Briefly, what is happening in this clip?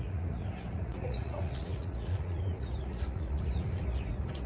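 Chickens clucking in a farmyard, with many short, quick chirps from birds scattered throughout.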